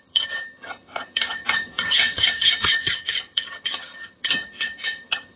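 A utensil clinking, tapping and scraping against a small cast-iron skillet and a mixing bowl while butter-sauteed seasoning is scraped out: an irregular run of sharp clinks, some with a faint ring, busiest around the middle.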